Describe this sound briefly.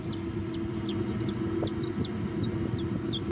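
Bantam chicks peeping.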